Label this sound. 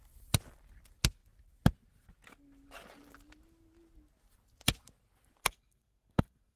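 chopping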